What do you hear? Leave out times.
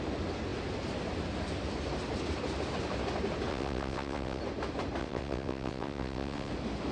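Freight cars rolling past on steel wheels: a steady, continuous sound of wheels running on the rails as boxcars and refrigerated cars go by.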